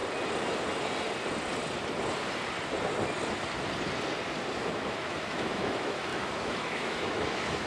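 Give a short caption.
Heavy diesel earthmoving machinery working: a steady, dense engine and machine noise.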